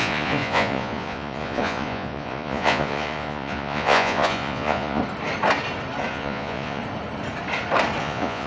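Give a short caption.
Mianwali Express passenger train at the platform: a steady rail rumble.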